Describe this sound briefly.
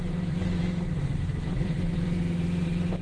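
The straight-piped, turbocharged K-series four-cylinder of a 2002 Acura RSX Type-S, heard from inside the cabin, drones steadily while cruising.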